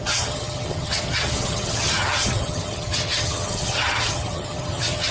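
Airbrush hissing in short spurts as its trigger releases air and paint: several brief puffs, often two in quick succession, with a few softer, longer hisses between. A faint steady hum runs underneath.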